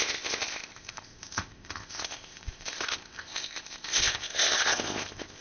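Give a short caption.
Trading-card pack wrappers crinkling loudly in repeated bursts as they are torn open and handled.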